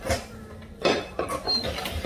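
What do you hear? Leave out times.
Dishes and cutlery clinking and scraping at a dining table in several short bursts, while ginseng chicken is torn apart by hand.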